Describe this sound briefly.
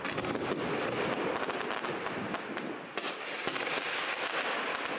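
Aerial fireworks shells bursting in a dense, unbroken barrage, their bangs running together into a continuous loud crackle.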